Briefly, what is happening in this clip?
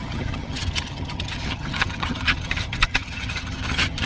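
Paper and envelopes rustling and crackling in short flurries as a stack of documents is leafed through. Under it runs the steady low hum of the car's idling engine.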